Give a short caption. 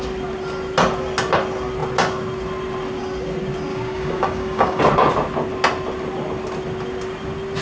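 Scattered clicks and knocks of a plastic housing being pushed and worked into place inside a refrigerator compartment, its two clips being fitted into their holes.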